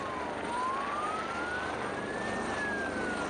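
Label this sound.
siren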